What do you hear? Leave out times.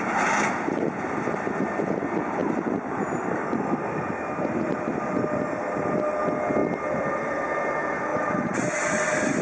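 Freight wagons of a mixed goods train rolling past close by.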